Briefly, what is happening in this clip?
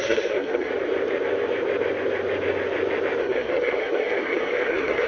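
G-scale model trains running on a garden layout.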